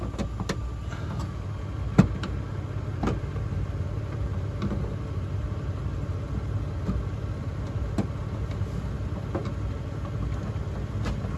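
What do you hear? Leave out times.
Sharp plastic clicks and knocks from the Durango's liftgate inside trim panel being pressed onto its clips by hand.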